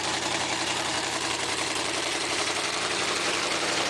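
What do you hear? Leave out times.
Pickup truck engine running hard under load as a truck is towed out of deep mud, loud throughout.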